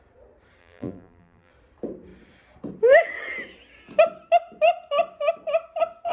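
A person laughing hard: a high rising cry about two and a half seconds in, then a rapid run of high-pitched 'ha-ha' bursts, about five a second. It breaks off at a cut, and a steady rushing noise takes over near the end.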